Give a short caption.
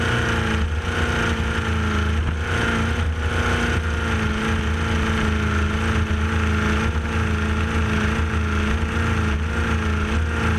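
Powerboat engine running hard and steadily at speed, its pitch wavering slightly, over a steady rush of wind and water.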